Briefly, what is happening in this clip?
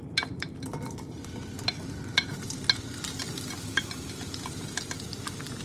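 Cubes of steak sizzling in an iron frying pan, with scattered clicks and knocks as the meat is stirred and tossed with a utensil.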